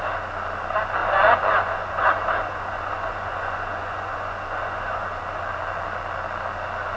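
CB radio receiver tuned to 27.285 MHz (channel 28) playing static while it listens for a distant skip station. Faint, broken voices come through the static in the first two seconds or so, then only a steady hiss over a low hum.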